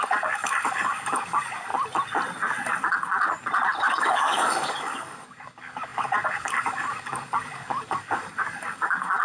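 A flock of ducks quacking in a dense, overlapping chatter, which dips briefly about five and a half seconds in.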